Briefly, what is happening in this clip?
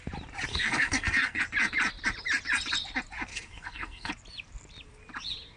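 Hens and runner ducks in a pen calling together.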